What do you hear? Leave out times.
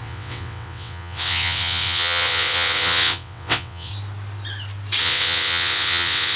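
Makita 40V cordless hammer drill (HP001G) driving a 100 mm earth auger bit into stony soil.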